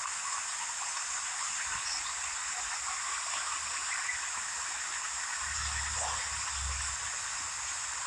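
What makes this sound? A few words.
ambience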